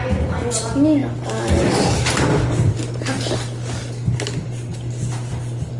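Indistinct children's voices with handling noises at the counter, and a sharp knock about two seconds in, over a steady low hum.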